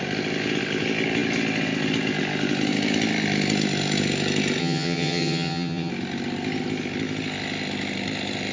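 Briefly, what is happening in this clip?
Husqvarna chainsaw running loud at high revs, its pitch sagging and recovering as it bites into wood.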